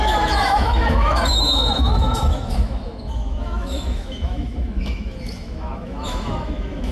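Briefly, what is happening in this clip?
Basketball game in a large, echoing sports hall: the ball bouncing on the wooden court in repeated knocks, with voices of players and spectators.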